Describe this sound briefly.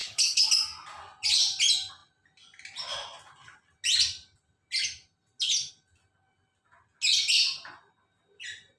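Caged lovebirds chattering: runs of shrill, high chirps in short bursts with brief gaps between them.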